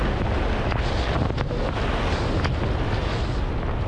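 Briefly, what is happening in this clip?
Wind buffeting the microphone of a skier's camera during a fast downhill run, mixed with skis running over packed, groomed snow.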